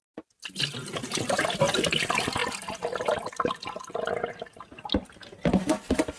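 Water splashing and pouring out of a bowl of raw chicken pieces into a stainless steel sink as the soaking water is drained off, then three sharp knocks near the end.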